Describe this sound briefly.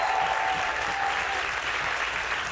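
Congregation applauding steadily after a baptism.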